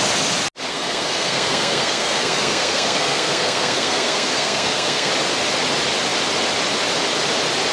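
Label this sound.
river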